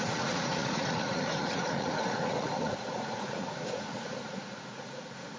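Ballpoint pen scratching and rubbing across paper while writing; louder for about the first three seconds, then softer.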